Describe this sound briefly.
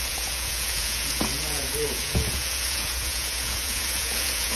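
Chopped onion, tomato, garlic and scallion sizzling steadily in a frying pan as they are stirred with a spatula.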